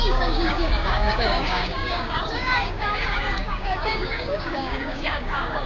Zhongzheng Rd., Hengshan Township - walking in the Street
Shopping Street, tourist, Many students
Hsinchu County, Taiwan, 17 January 2017